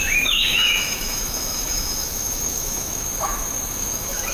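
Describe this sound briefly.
Birds calling over a steady high-pitched insect drone.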